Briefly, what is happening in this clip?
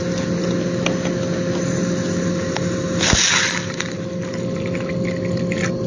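Onion pieces frying in oil in a camping pot on a gas stove, crackling with many small pops as they are stirred.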